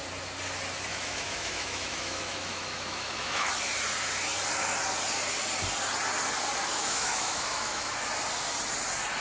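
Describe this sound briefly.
Carpet extraction machine running.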